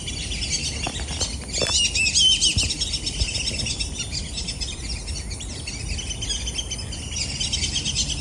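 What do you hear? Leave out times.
A flock of black-bellied whistling ducks calling: a dense, unbroken chatter of high whistles.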